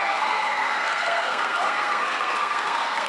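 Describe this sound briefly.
Audience applauding, with crowd voices mixed in among the clapping.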